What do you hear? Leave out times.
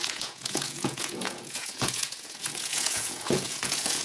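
Plastic shrink-wrap film being torn and pulled off a cardboard box by hand, crinkling and crackling irregularly.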